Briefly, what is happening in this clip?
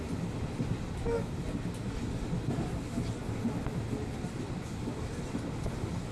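Passenger train coach running at speed, its wheels clattering over the rail joints with irregular sharp knocks over a steady rumble.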